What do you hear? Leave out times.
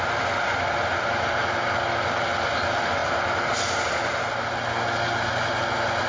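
GO Transit diesel commuter train at the station platform, its locomotive engine running with a steady low hum.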